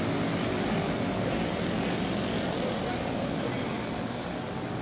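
Several outlaw kage karts (winged mini sprint karts) racing on a dirt oval, their small engines running together in a steady, loud drone.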